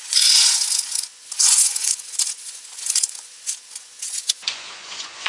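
Rose hips poured from a cloth bag into a bowl: a rattling clatter of small hard fruits in two main rushes, about a half and one and a half seconds in, then lighter scattered ticks as the last few drop.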